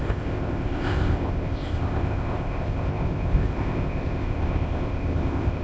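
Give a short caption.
Motorcycle engine running at a steady cruise, mixed with wind and road rush, heard from a camera mounted on the bike.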